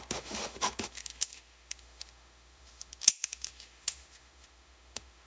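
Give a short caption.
Pen writing on paper: runs of quick scratching strokes with short pauses between them, over a low steady hum.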